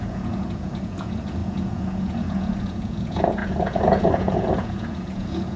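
Moccamaster drip coffee maker brewing: a faint bubbling and gurgling that swells into a short run of sputters between about two and a half and four and a half seconds in, over a low steady hum.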